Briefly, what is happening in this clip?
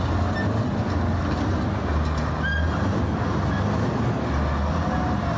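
Tamoyo tank's diesel engine running steadily as the tank rolls slowly forward on its tracks, with a few brief high squeaks.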